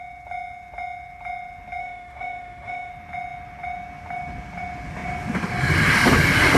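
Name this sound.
level crossing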